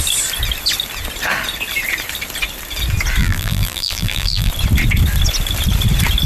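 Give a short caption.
A herd of goats moving along a dirt track.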